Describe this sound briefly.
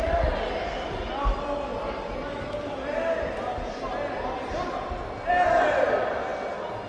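Dull thuds of blows and footwork in a Muay Thai bout.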